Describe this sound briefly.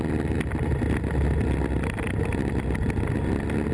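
Motorcycle engine, the Yamaha VMAX 1700's V4, running under way, its note rising and falling with the throttle through the bends, under a steady rush of wind and road noise.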